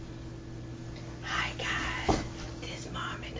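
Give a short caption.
A woman whispering, over a steady low hum.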